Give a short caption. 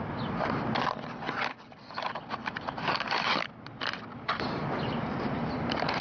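Clear plastic packaging of LED bulbs crinkling and crackling as it is handled and opened, in irregular bursts of small clicks and rustles.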